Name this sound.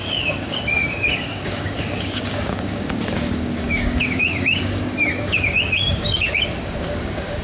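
bird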